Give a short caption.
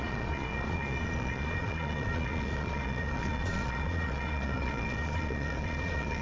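Diesel locomotive air horn blowing the grade crossing signal: two long blasts, a short one.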